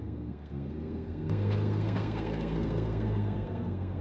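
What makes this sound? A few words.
camper shell door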